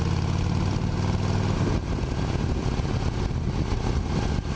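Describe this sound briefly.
Harley-Davidson Forty-Eight's air-cooled V-twin running under way.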